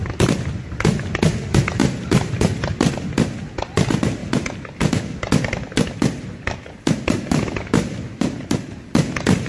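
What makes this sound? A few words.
fireworks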